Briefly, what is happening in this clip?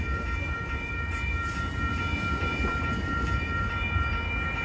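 Amtrak Superliner bilevel passenger cars rolling past on the rails: a steady low rumble, with a thin high ringing tone held throughout.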